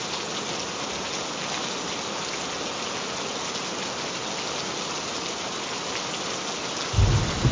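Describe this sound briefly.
Steady rain falling on a tin roof.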